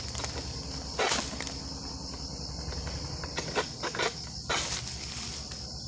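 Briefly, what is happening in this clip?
A steady, high-pitched insect drone fills the background. A few short, sharp crunches cut across it.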